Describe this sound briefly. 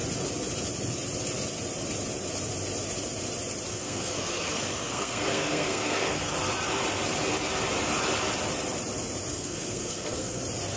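Electric arc welding an overhead steel butt joint, the arc burning as a steady noisy hiss without a break.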